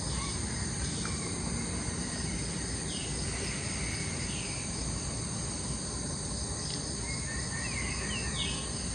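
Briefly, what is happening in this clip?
Tropical dawn chorus: a steady high-pitched insect drone with many short, falling bird calls scattered throughout, over a low, steady rumble.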